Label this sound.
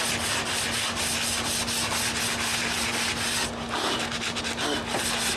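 sandpaper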